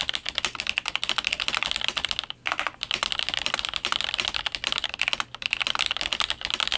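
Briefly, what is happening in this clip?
Steady fast typing on a Cherry G80-1000 keyboard with lubed Cherry MX Black linear switches and original doubleshot keycaps: a dense run of keystrokes broken by a few brief pauses.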